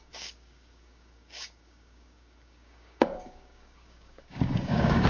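Handling noise on a wooden workbench: a single sharp knock about three seconds in, then about a second of loud rubbing and scraping near the end as things are moved about on the bench.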